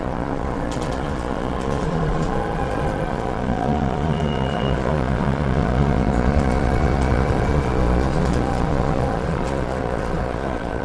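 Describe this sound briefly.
Scania Citywide city bus heard from inside the passenger cabin on the move: a steady diesel engine and drivetrain hum.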